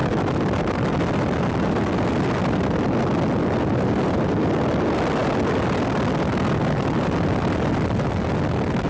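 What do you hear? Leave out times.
Loud, steady rushing noise of a helicopter in flight, engine and rotor noise mixed with wind.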